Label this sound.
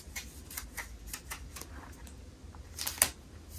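card sleeve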